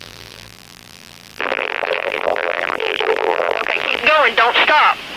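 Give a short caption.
Radio voice chatter.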